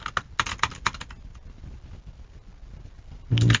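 Computer keyboard keys pressed in a quick run of clicks in the first second or so, then a pause.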